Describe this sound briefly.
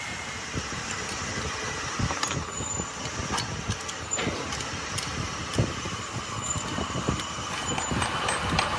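Steady workshop din with frequent short metallic clinks and knocks from tools and cast-iron donkey water pump parts being handled and fitted together.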